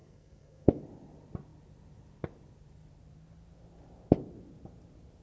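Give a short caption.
Gunfire from other shooters elsewhere on the range.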